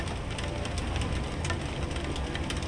Christmas Church Bells, Icy Sharp Rain, Pigeons on the Roof & The City Sounds - IN THE ATTIC DURING THE CHRISTMAS DAY
During this Christmas Day I wanted to record the Christmas Church Bells and the Rain simultaneously! I was very lucky today & I made a great "AMBISONICS RECORDING" of the Christmas Church Bells, Icy Sharp Rain, Pigeons and Sounds From The Streets. A nice long session of Christmas Church Bells (ca. 10 mins) made a great atmosphere recording. 1km distant Church Bells sounded very nice today, maybe also because of the Icy & Sharp Rain!
Landkreis Hameln-Pyrmont, Niedersachsen, Deutschland, 24 December 2021, 14:24